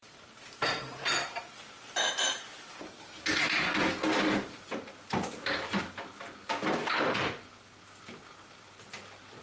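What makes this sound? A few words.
dishes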